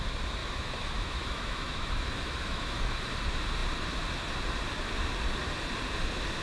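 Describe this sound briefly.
A swift, fast-flowing forest river rushing over rocks, a steady sound of white water.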